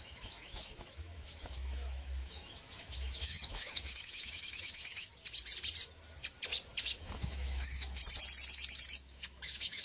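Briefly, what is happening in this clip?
Caged Sogon sunbird singing in full voice.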